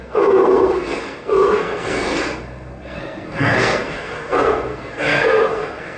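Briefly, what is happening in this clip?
Heavy breathing from physical strain.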